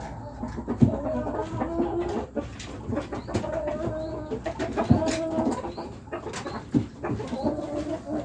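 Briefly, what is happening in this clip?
Chickens clucking, with many short calls following one another and some scattered clicks.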